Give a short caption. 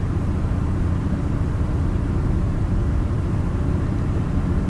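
Steady in-cab drive noise of a 1989 Chevrolet K1500 pickup with a swapped-in 6.6L Duramax turbodiesel V8, cruising at highway speed: a low, even rumble of engine and road.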